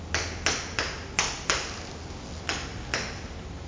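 Chalk on a chalkboard: sharp taps, each with a short high scrape, as line segments of a zigzag are drawn. Five come quickly in the first two seconds, then a few more, spaced further apart.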